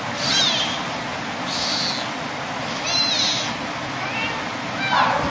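Young kittens mewing: about four thin, high-pitched cries a little over a second apart, then a lower call near the end.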